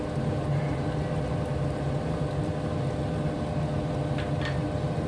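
A steady low mechanical hum over a faint hiss, unchanging throughout.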